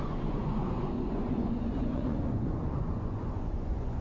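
A steady low rumble of noise, continuing on after a loud bang, with no clear tone or rhythm in it.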